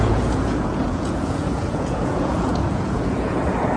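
Steady outdoor street rumble and hiss picked up by a handheld phone microphone, with a low hum that fades about half a second in.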